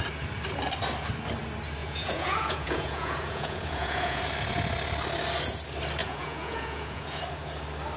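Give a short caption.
Drill press running, its twist bit boring bolt holes into a metal brake disc hub.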